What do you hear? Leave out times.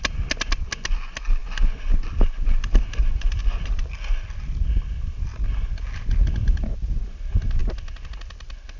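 Paintball markers firing rapid strings of shots.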